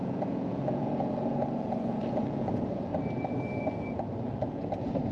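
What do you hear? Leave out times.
Modified C8 Corvette's 6.2-litre V8, heard from inside the cabin, droning steadily at cruising speed along with road noise.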